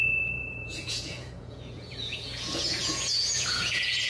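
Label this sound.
ding and birds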